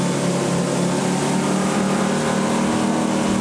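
Wakeboard towboat's engine running at a steady speed, an even drone that holds one pitch throughout.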